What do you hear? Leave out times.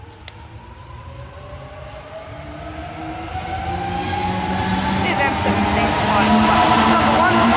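Double-deck electric suburban train passing on the adjacent track.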